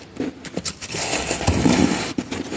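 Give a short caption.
Crunchy crushed ice being broken off by hand and bitten and chewed: a dense, uneven run of crisp crackling crunches, with several louder bites along the way.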